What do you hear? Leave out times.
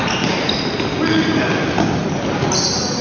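Basketball game sounds in an echoing gym: a basketball bouncing on the hardwood court, with players' voices calling out.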